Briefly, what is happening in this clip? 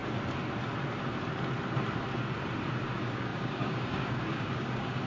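Steady road noise inside a car's cabin as it cruises at highway speed: a constant low hum of engine and tyres under an even rushing noise.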